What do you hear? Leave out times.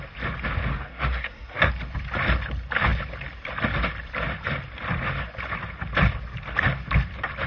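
Water splashing and slapping irregularly against the bow of a Sunfish sailing dinghy's fiberglass hull as it sails through chop.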